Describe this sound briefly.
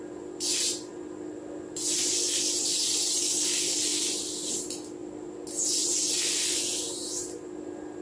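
Sparks from a small kacher-driven Tesla coil jumping from its tin-can top to a grounded screwdriver tip, a hiss that comes and goes in bursts.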